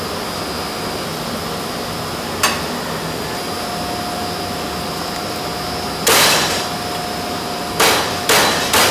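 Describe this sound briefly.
Meat cleaver chopping through boiled chicken onto a thick wooden chopping block: sharp chops in quick runs of five to eight, with a few single strokes between the runs.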